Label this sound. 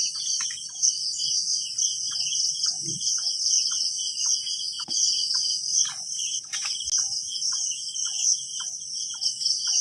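cricket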